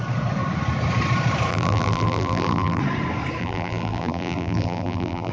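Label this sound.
train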